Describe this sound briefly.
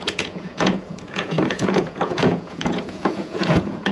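A flat-blade screwdriver clicking and scraping against a pump motor's metal end bracket while it pries out an old, broken rubber motor mount, making irregular small knocks.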